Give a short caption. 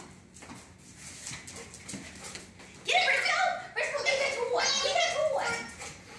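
Wobble Wag Giggle Ball dog toy giggling in loud bursts as it is carried and tossed about, with a few sharp knocks early on.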